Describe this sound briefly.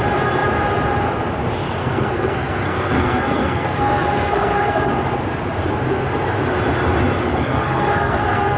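Carousel running: a steady mechanical rumble from the turning platform and its drive, with faint held tones coming and going over it.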